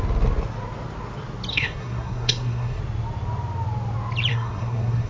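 Caged budgerigars giving two short, quick falling chirps, one about one and a half seconds in and one near the end, with a single sharp click between them, over a low steady hum.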